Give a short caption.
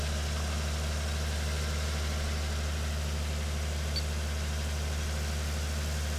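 A steady low mechanical hum, even and unchanging throughout, like an engine or motor running at idle.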